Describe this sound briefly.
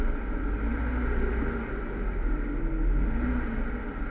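Jeep Wrangler engine running at low speed off-road, its pitch rising and falling slightly with the throttle over a steady low rumble, with a few short clicks or knocks along the way.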